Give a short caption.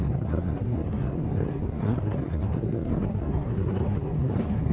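Steady, loud road and wind noise from a vehicle moving at speed, with wind rushing over the microphone and a low rumble underneath.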